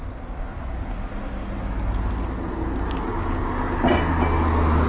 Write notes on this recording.
man working a hammer, trying to shatter wall of an old garage. he gives up after a few hits. a group of man talking behind the fence. (roland r-07)